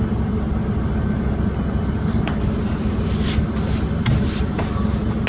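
Steady low hum of a small indoor room, with a few light knocks or clicks. The loudest knock comes about three-quarters of the way through and another follows about a second later.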